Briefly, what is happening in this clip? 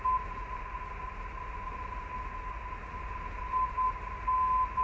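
Navigation radio audio through the headset.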